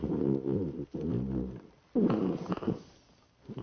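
A man laughing into a bed's blanket, muffled, in four bursts of about a second each.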